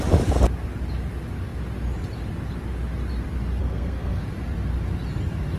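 Wind buffeting the microphone, cutting off abruptly under half a second in. After it comes a steady low outdoor rumble with a few faint, short high chirps.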